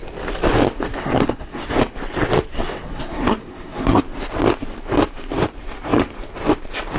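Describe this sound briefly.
Close-up biting and chewing of a block of colourful frozen shaved ice.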